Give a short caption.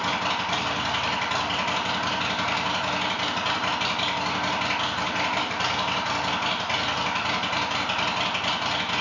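Harley-Davidson Forty-Eight's 1200 cc air-cooled V-twin idling steadily.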